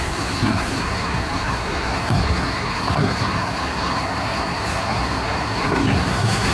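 Mercedes-Benz Econic bin lorry running while a wheelie bin is rolled up to its Terberg OmniDEL electric bin lifter and lifted to tip. There are sharp knocks of the plastic bin against the metal lifter, the loudest about two seconds in, and a steady electric hum from the lifter as the bin goes up, ending just before a final knock near the end.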